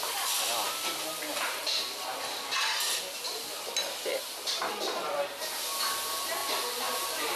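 Restaurant dining-room noise: background voices over a steady hiss, with occasional clinks of tableware.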